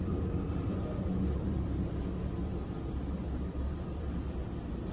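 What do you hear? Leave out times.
Cummins Westport ISL G natural-gas engine of a 2008 Orion VII NG CNG transit bus running under way, heard inside the cabin as a loud, steady low drone with engine tones.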